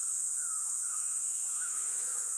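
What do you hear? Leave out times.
Outdoor insect chorus: a steady high-pitched drone with a repeating, pulsing chirp running under it.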